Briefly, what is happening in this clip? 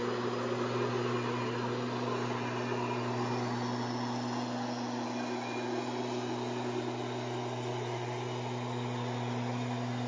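Stihl SR 420 backpack mist blower's two-stroke engine running.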